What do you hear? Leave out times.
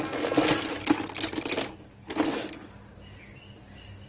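Loose slate pencils clattering and clicking against each other as a hand stirs through a cardboard box full of them.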